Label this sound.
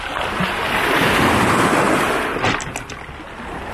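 waves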